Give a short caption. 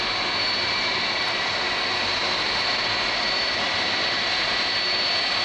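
Boeing 757-200 jet engines running at low power as the airliner taxis on the runway: a steady rushing noise with a high whine held at one pitch.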